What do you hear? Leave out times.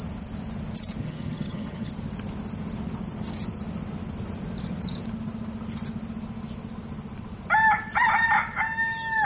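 Rural outdoor ambience: insects chirping in a steady pulsing trill.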